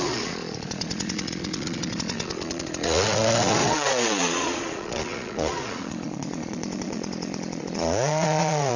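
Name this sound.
chainsaw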